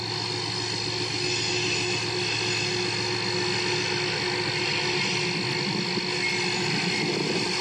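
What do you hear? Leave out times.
Toy LEGO train's electric motor whirring with a steady high whine as the locomotive runs along plastic track, slowly growing louder as it approaches.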